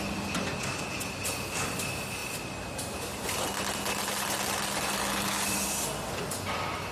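Wallpaper-roll film sealing and capping packing machine running: a steady mechanical hum with a faint high whine and scattered clicks of its mechanism, louder for a couple of seconds midway.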